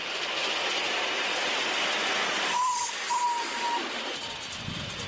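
Live steam miniature locomotive running past with riders aboard, its steam hissing loudly. A short high whistle sounds twice about two and a half seconds in, the hiss then drops away, and a low rumble follows near the end.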